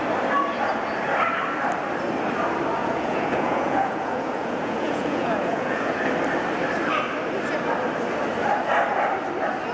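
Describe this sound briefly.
Dogs yipping and barking repeatedly over a constant murmur of many voices in a crowded hall.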